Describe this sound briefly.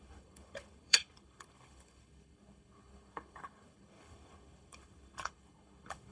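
Hands squishing and pressing clear slime mixed with blue beads against a glass dish, giving irregular sticky clicks and pops.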